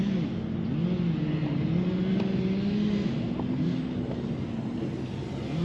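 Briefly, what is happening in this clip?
Battery-powered electric motor and propeller of a small foamboard RC bush plane buzzing in flight, its pitch wavering up and down.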